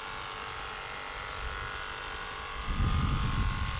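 Cordless battery pressure washer running with a steady whine from its pump motor, under the hiss of foam-cannon spray hitting a car wheel. A low rumble joins about three seconds in.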